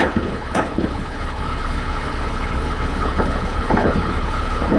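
Sharp metallic knocks and clicks from tie-down strap hardware at a flatbed trailer's side rail: two in the first second, then a few more near the end. Under them runs a steady low hum.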